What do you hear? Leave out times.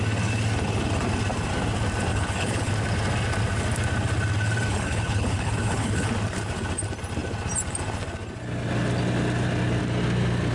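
Side-by-side UTV engine running as the vehicle drives along a rough dirt trail: a loud, steady low drone that dips briefly a couple of times.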